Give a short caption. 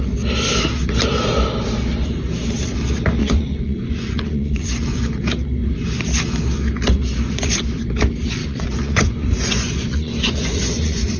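Gypsy Queen baseball cards being flipped through by hand, the card stock sliding and rubbing against itself with a scattering of light clicks, over a steady low hum.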